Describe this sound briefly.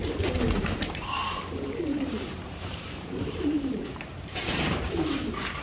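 A flock of Siraj pigeons cooing over and over in low, rolling calls, with a few flurries of wing flapping.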